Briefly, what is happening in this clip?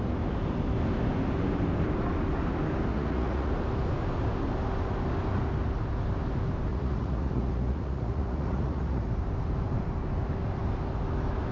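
A car idling at a stop with a low rumble and a steady hum.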